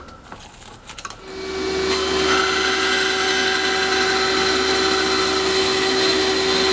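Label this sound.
bandsaw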